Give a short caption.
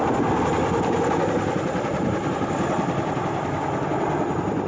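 Two-bladed Bell Huey-type firefighting helicopter passing close during a water drop.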